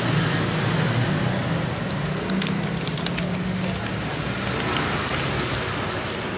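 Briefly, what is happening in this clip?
Paper rustling and crinkling as a paper package is handled close to the microphone.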